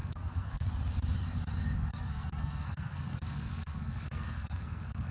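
Road traffic: a vehicle passing on the road below, a steady low rumble that swells about a half to two and a half seconds in.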